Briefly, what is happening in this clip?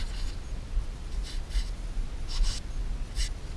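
A long metal digging knife scraping soil off a dug-up, corroded copper pot.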